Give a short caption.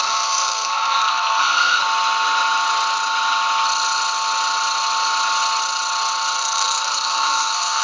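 Small metal lathe running, its motor and gearing giving a steady multi-tone whine over a hiss as the chuck spins a glued bamboo disc.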